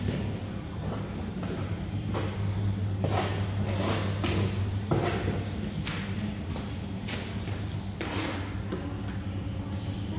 La Friche - Spatioport / Tentative - Simka1
Simka1 : Projet Ampful
Rheims, France, 20 December, 18:14